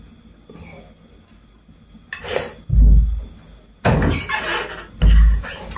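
A plastic spoon scooping and dropping chicken filling onto pizza dough in a metal baking tray: short scrapes and clatters, with two dull, low thumps about three and five seconds in.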